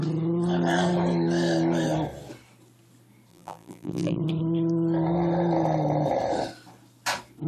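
Miniature schnauzer growling in three long steady growls of about two seconds each, with short pauses between them. A short sharp click comes between the second and third growls.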